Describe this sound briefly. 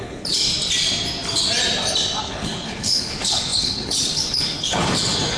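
A basketball bouncing on a hardwood gym floor, echoing in a large gym.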